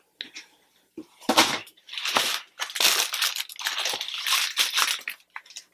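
Shipping packaging being torn open and crinkled by hand: a run of irregular crackling rustles and tears as a boxed vinyl figure is unwrapped.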